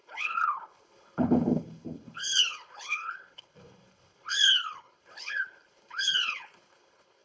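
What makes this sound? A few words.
kitten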